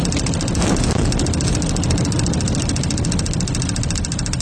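A vehicle's engine and tyres are running at low speed on a wet road, heard from inside the cab as a loud, steady low rumble.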